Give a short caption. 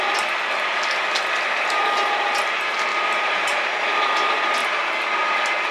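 Metal shaper cutting metal.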